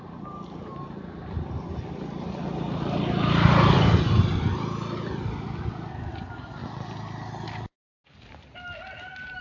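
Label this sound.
rushing noise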